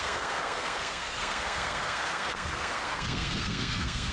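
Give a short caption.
Skis hissing as they slide over snow.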